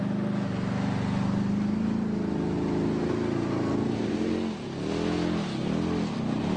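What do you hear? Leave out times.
Hisun UTV engine starting up and running.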